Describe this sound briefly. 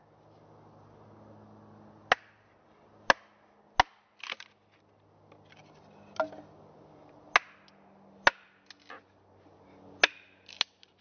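Hatchet splitting kindling on a wooden chopping block: about twenty sharp chops at irregular intervals, a few in quick pairs, with pauses between.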